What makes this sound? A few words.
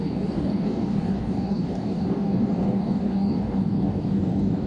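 jet airliner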